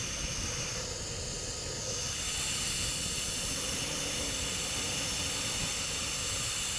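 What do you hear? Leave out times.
Zip-line trolley running fast along a steel cable, its wheels giving a steady high whine over loud wind rushing across the microphone.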